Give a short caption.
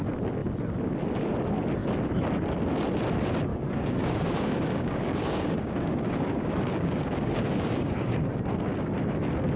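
Wind buffeting the camera microphone: loud, steady wind noise throughout.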